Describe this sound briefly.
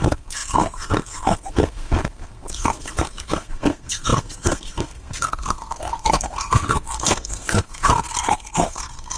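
Frost-covered bullet ice (hollow cylindrical ice-maker cubes) being bitten and chewed: a rapid, continuous stream of sharp cracks and crunches.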